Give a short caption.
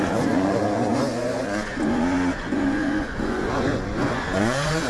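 Dirt bike engine heard on board while riding a motocross track, its pitch rising and dropping over and over as the throttle opens and closes through the gears, with other bikes running nearby.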